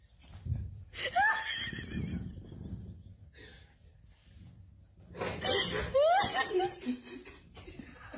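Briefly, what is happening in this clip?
A woman laughing in three bursts.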